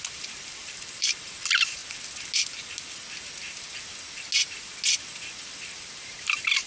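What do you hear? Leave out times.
Kitchen knife scraping the salt and herb crust off a slab of cured pork fat (salo).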